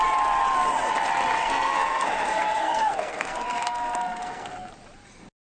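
Audience applause and cheering voices. The crowd fades down over the last couple of seconds and then cuts off abruptly.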